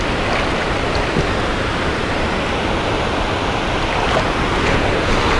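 Steady rushing water noise from the moving river around the kayak, growing slightly louder in the last couple of seconds, with a few faint ticks.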